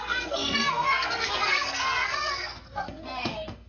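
A kindergarten class of young children all calling out at once, a dense high-pitched clamour of many voices that dies down about three seconds in.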